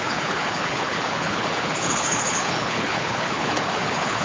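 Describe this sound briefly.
Steady outdoor background hiss, with faint high-pitched bird chirps a few times.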